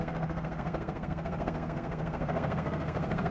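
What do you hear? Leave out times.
Light helicopter with a two-blade main rotor running: a loud, steady engine drone with the rapid, even beat of the rotor blades.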